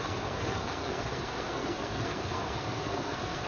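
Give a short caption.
Steady rush of flowing stream water, an even noise without breaks.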